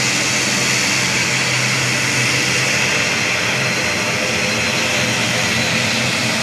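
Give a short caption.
ATR twin-turboprop airliner taxiing, its two Pratt & Whitney turboprop engines and propellers running steadily at low power. There is a low propeller drone under a high turbine whine.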